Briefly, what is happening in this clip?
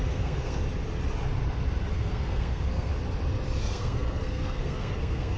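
Intermodal freight train rolling past on a mountain grade: a steady low rumble of the cars, with a thin steady tone held over it and a few faint clicks from the wheels.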